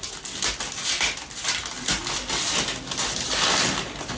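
Gift-wrapping paper being torn and crumpled off a package: irregular crackling and rustling, busiest about three seconds in, then two quick thumps near the end.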